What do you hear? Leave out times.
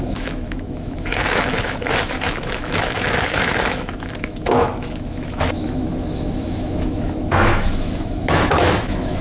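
Kitchen handling sounds of sandwich making: scattered clicks and clinks of a metal bowl and plate.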